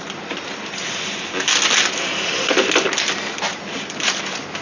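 Rubber rear-window gasket being stretched and worked onto the edge of the glass by hand: faint, irregular rubbing and rustling, with a few short clicks and scrapes after a brief rustle about two seconds in.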